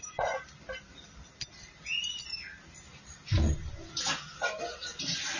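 Sparse kitchen handling noises around a steel pan: scattered light clicks and taps, and a duller thump a little past halfway. A short chirp that rises and falls in pitch comes about one and a half seconds in.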